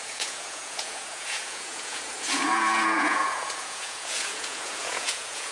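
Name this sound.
cow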